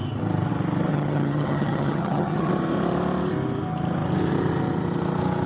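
A small engine running steadily, its pitch shifting a little.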